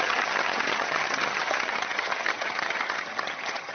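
Audience applauding: dense, many-handed clapping that thins out and fades near the end.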